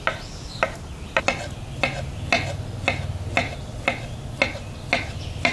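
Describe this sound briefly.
Chef's knife chopping carrots on a stone cutting board.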